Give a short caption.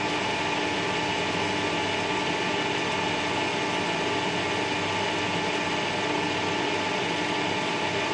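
Metal lathe running under power, geared for single-point thread cutting: a steady mechanical hum with several even whining tones.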